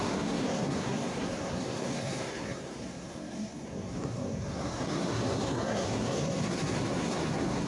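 Surf washing up the beach in steady noisy waves, easing off a few seconds in and swelling louder again about halfway through.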